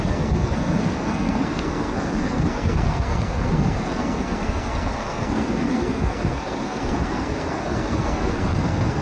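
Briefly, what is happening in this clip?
River water flowing over a shallow gravel riffle, a steady hiss, with wind buffeting the microphone in uneven low rumbles.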